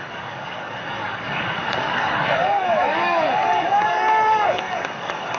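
Baseball stadium crowd noise, with a single sharp pop about one and a half seconds in as a pitch smacks into the catcher's mitt. After that, many voices chant in rising-and-falling tones for a few seconds.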